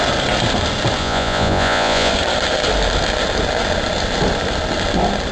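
Hot oil crackling and sizzling in a preheated stainless steel pot, starting sharply and going on as a steady hiss, a little louder about one and a half seconds in.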